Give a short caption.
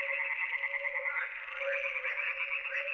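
Dense chorus of many frogs calling at once, their rapid trills overlapping in a continuous wall of sound, with a lower call pulsing evenly beneath.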